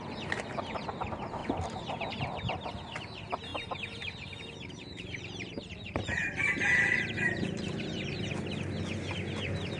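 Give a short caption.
Wild chickens (red junglefowl) clucking.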